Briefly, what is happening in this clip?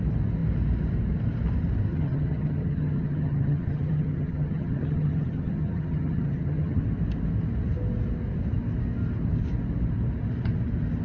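Steady low roar of an Airbus A380's Rolls-Royce Trent 900 engines at takeoff power, heard inside the cabin, as the jet climbs out after takeoff. A few faint clicks stand out over it.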